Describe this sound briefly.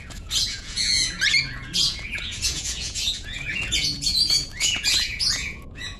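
Small pet parrots, lovebirds and a cockatiel, chirping and squawking: quick runs of shrill calls in bursts, with short lulls between them.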